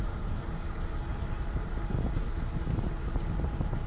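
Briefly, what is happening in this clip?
Wind buffeting a bike-mounted camera's microphone while riding an electric bike, with a steady low rumble and a faint steady whine.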